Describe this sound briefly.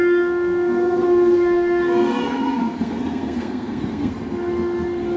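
Horn of the August Kranti Tejas Rajdhani Express, sounded in long held blasts.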